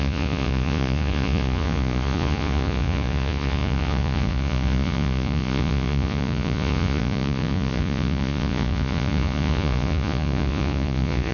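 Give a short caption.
Motorcycle riding at speed, heard as heavy wind noise on the bike-mounted microphone over the engine note.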